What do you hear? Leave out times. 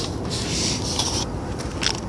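Gritty scraping and rubbing noises in short patches, with a few sharp clicks, over a steady low rumble: movement and handling noise as the camera is carried around on an asphalt-shingle roof.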